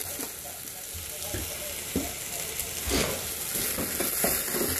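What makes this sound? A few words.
frying pan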